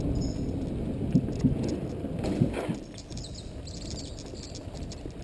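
Mountain bike rolling over a dirt trail, heard from an on-board camera: tyre noise and small rattles and knocks over a rumble of wind, quieter from about halfway. Faint bird chirps sound in the background.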